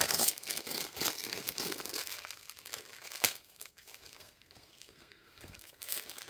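Plastic coin bag crinkling as it is handled and pulled open, in spells, with a sharp snap about three seconds in.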